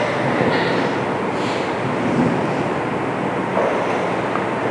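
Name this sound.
background noise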